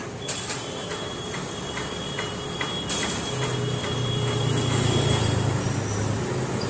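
Dog eating from a steel bowl on a concrete floor, with soft regular clicks of its mouth and the food against the bowl, about two or three a second. A low hum swells in the middle and fades.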